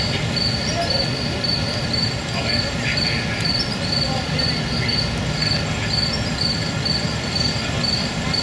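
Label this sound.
cricket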